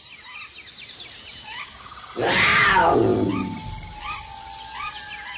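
Birds chirping in short repeated calls, with a single loud big-cat roar about two and a half seconds in that falls in pitch as it fades.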